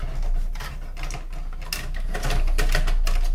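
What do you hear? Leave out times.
Irregular clicks, taps and light clatter of hands removing screws and handling the plastic and metal parts of a mini hi-fi's cassette deck mechanism, over a low hum.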